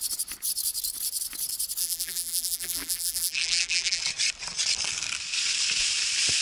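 Sven folding bow saw cutting through a small tree trunk: rapid back-and-forth rasping strokes that run together into a denser, steadier rasp about halfway through.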